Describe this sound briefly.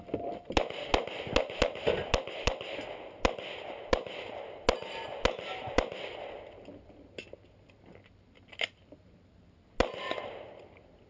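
Pistol fired in fast pairs and short strings of shots.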